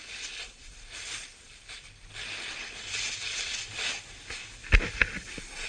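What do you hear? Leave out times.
Snowboard sliding and scraping over packed snow, a steady hiss with wind rushing past the microphone.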